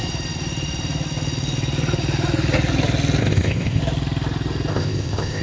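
A small engine running with a fast, even pulse, growing louder about two to three seconds in and fading again, like a motorbike passing by.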